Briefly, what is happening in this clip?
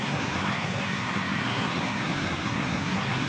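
Sonalika DI-50 RX Supreme tractor's diesel engine running steadily as the tractor drives through a flooded, muddy paddy field.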